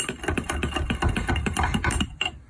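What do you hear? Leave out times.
Metal spoon clicking rapidly against a small glass jar while stirring baking soda into vinegar: a few light ticks.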